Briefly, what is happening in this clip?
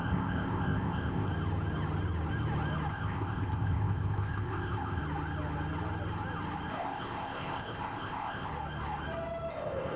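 An emergency vehicle's siren wails in city traffic, its pitch sweeping up and down.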